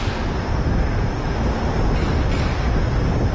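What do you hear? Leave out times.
Wind rumbling on the microphone.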